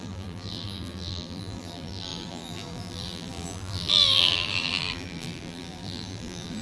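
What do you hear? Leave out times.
Kitten meowing.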